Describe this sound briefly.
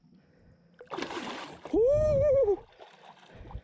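A hooked bass splashing at the water's surface as it is brought to the boat.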